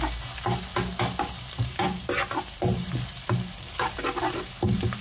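Sliced onions, garlic and ginger-garlic paste sizzling in hot oil in a metal pan, stirred with a spatula that scrapes and knocks against the pan about three times a second.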